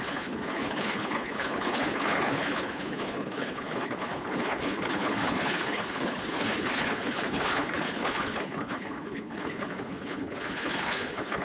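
Pesa Dart electric train heard from inside the passenger car while running at speed: a steady rumble and hiss with frequent clicks of the wheels over the rails.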